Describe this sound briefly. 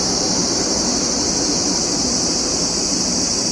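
Cicadas buzzing.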